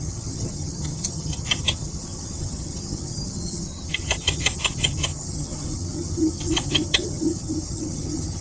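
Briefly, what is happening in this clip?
Steady high buzz of field insects, broken by small sharp clicks in short quick runs.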